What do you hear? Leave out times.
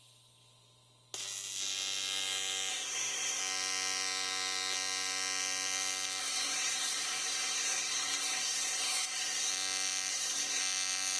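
AC TIG welding arc on aluminum with the machine's adjustable amplitude turned off.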